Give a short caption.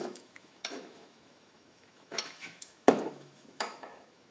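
Handling noise from fitting a nylon ratchet hose clamp onto a rubber fuel hose: scattered clicks, knocks and scrapes of plastic and metal.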